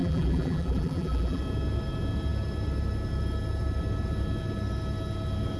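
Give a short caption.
Steady, loud drone of an aircraft's engines: a deep rumble with a few thin, steady whining tones above it.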